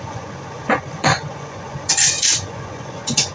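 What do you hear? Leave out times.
Sharp clicks and knocks of a plastic jar and measuring spoons being handled, two of them loud.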